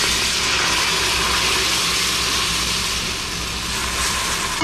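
Milk being poured into a hot pan of butter-and-flour roux, a steady hiss of liquid hitting the hot pan that starts at once and eases off near the end.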